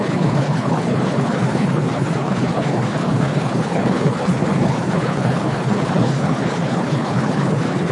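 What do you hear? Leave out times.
Brown noise mixed with white noise: a steady, even hiss with most of its weight in the low middle range, and no pitch, rhythm or change.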